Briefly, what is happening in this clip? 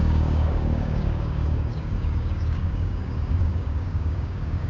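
Steady low rumble with a broad hiss: outdoor background noise.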